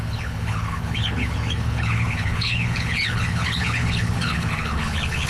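Budgerigars chattering, a dense run of short squawks and chirps, busiest mid-way. A steady low hum runs underneath and stops shortly before the end.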